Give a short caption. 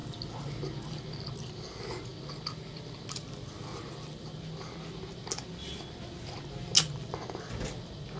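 A person chewing and eating mouthfuls of rice and braised meat, with scattered small clicks of a spoon and fingers against a plastic takeaway tray, over a steady low hum.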